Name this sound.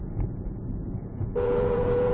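car horn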